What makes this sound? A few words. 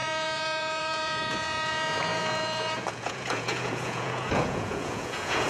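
ship launch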